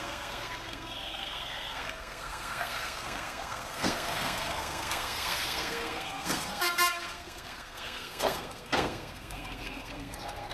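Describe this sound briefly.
Street traffic heard from a moving motorcycle.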